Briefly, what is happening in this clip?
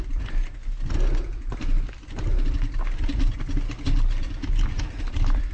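Footsteps and scuffs of walking uphill on a dirt trail, with a constant, uneven low rumble of wind and handling noise on the body-worn camera's microphone.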